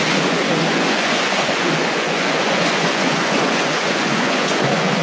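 Ocean surf washing steadily.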